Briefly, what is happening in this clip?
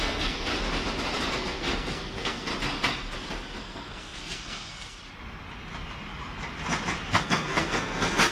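A 7 train of R188 subway cars pulling out of an elevated station.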